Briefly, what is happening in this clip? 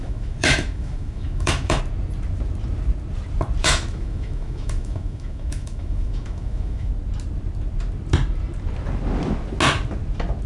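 About half a dozen sharp, separate clicks at uneven gaps, including a close pair, with fainter ticks between them.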